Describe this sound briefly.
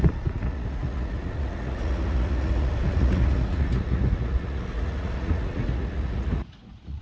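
An engine running steadily.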